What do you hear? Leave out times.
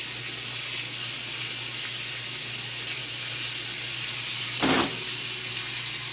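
Shrimp and mussels sizzling steadily in a hot stainless pot, stirred with a wooden spoon that clicks now and then against the shells and pot.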